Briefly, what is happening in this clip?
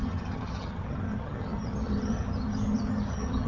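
Steady low rumble and drone of distant heavy machinery or truck engines, the drone breaking off briefly a few times, with songbirds chirping over it.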